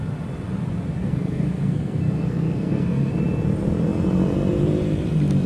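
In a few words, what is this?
RC airboat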